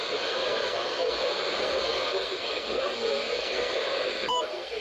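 Weather radio receiver hissing with static, a faint, garbled broadcast voice underneath. A short beep comes near the end.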